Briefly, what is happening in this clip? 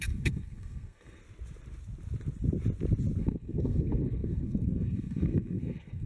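Horses moving about a hay-strewn pen.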